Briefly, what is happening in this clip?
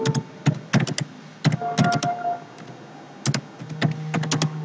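Typing on a computer keyboard: irregular keystroke clicks coming in short clusters as a sentence is typed.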